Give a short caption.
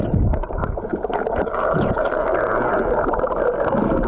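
Water churning and gurgling close to the microphone, a loud muffled rumble with little high sound in it and uneven low thumps.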